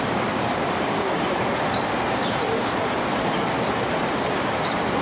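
Small birds giving short high chirps every second or so over a steady din of distant city traffic.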